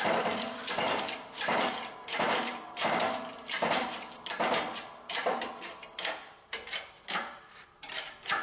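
Hydraulic bottle jack on a shop press being pumped by its handle, in rhythmic strokes about two a second that each ring briefly, as it presses a new pinion bearing onto a pinion gear. Toward the end the strokes come shorter and quicker.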